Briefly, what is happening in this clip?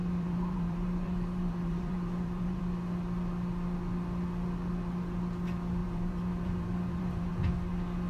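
JR West 223 series 3000 electric multiple unit standing at a platform with its equipment running: a steady electrical hum on one low tone with a fainter tone above it, unchanging in pitch, so the train is not moving.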